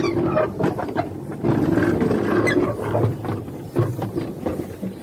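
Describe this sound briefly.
Narrow-gauge Quarry Hunslet steam locomotive and its tender running slowly past at close range.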